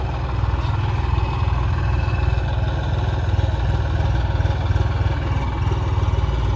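Tractor's diesel engine running steadily with a deep, even pulsing beat.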